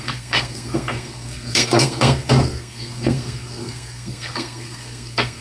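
Metal clicks and taps of a small tool working the set screw under a metal towel bar bracket as it is tightened, with a quick run of louder clicks about one and a half seconds in.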